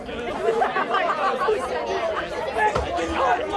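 Several voices talking over one another in the open air, a steady murmur of chatter with no single clear speaker: sideline talk among players and spectators.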